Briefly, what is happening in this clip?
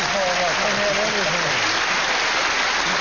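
Studio audience applauding steadily.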